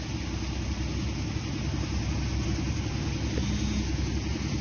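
Jangeer tokri-model threshing machine, driven by an Eicher tractor, running steadily while threshing chickpeas: an even, dense low rumble of tractor engine and machine with no change in speed.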